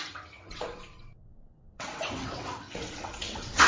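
A monkey's hands splashing water in a plastic basin, in two spells with a short pause between them. The loudest splash comes near the end.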